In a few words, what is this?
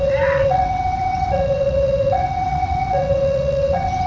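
level crossing alarm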